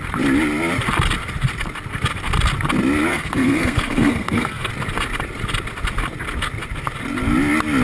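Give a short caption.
Enduro motorcycle engine being ridden hard, its pitch rising and falling over and over as the throttle opens and closes, with frequent short knocks from the bike over the rough dirt track.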